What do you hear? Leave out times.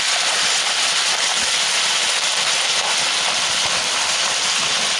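Coconut milk poured into a hot cast-iron skillet of crayfish frying in oil over an open fire, sizzling hard.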